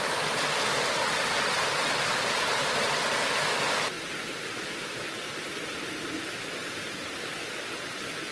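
Shallow rocky creek rushing over stones, loud and close. A little under halfway through it cuts suddenly to a quieter, steadier, more distant rush of the creek.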